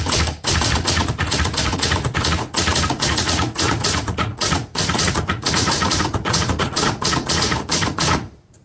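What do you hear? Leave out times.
1969 Hermes 3000 manual portable typewriter being typed on.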